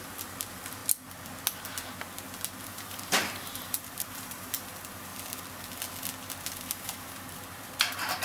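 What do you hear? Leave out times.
Corn fried rice sizzling steadily in a nonstick frying pan.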